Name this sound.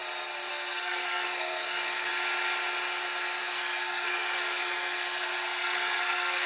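belt sander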